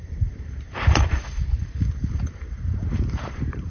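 A pitching wedge strikes a golf ball out of a black volcanic-sand bunker: one sharp click about a second in, over a low rumble.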